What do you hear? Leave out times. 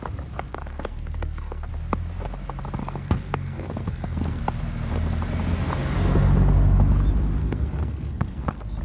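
Footsteps crunching in fresh snow, with a car driving slowly past on the snow-covered road.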